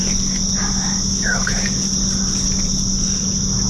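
Steady high-pitched chorus of insects in the woods.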